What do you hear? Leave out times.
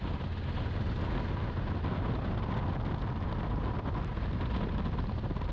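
Trail motorcycle engine running steadily while riding a dirt track, with wind rushing over a helmet-mounted microphone.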